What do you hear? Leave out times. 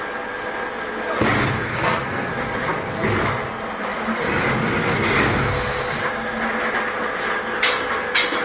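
Automatic fly ash brick plant running: a steady machine hum under continual metallic clanks and rattles as steel pallets of pressed bricks move through the hydraulic press and automatic pallet stacker.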